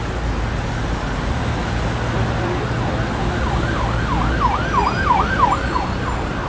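City traffic rumble with an emergency vehicle's siren coming in about halfway through, yelping in quick rising-and-falling sweeps, about three to four a second, then fading near the end.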